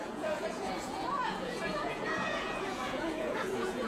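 Several voices calling and chattering on and around a football pitch, with no clear words, over steady open-air background noise.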